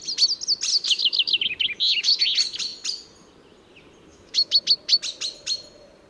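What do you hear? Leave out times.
Common chaffinch (Fringilla coelebs) singing.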